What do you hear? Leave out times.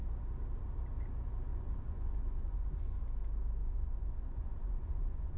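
A diesel car driving steadily along a road: a constant low rumble of engine and tyres, with a faint steady whine.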